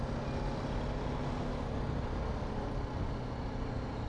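Motorcycle engine running at a steady pace while being ridden in city traffic, under a steady rush of road and wind noise.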